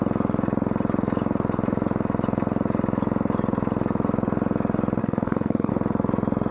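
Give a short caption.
Small engine of a walk-behind rotary tiller running steadily as its tines cultivate the soil between sugar beet rows.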